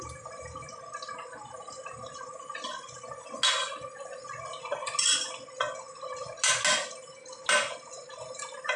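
Pots boiling on a gas hob: a low bubbling boil under a steady faint tone, with four or five sharp metallic clinks about halfway through.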